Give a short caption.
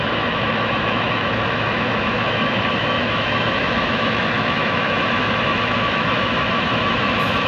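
Boeing 747 jet engines running at high power: a steady, loud rush of jet noise with a steady whine on top.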